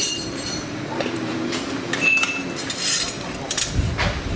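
Steel tyre levers and a spoked dirt-bike wheel clinking against the metal Rabaconda tyre-changer stand during a tyre change: a few sharp metallic clinks with a brief ring, and a dull thump about four seconds in.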